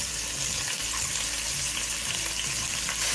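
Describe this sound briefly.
Sliced red onions sizzling steadily as they fry in hot rapeseed oil.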